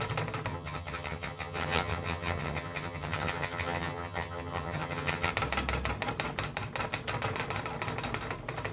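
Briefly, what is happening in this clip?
Wooden flyer spinning wheel running as wool is spun: a steady fast whirring and rattling of the turning wheel and flyer. It starts abruptly as the wheel is set going.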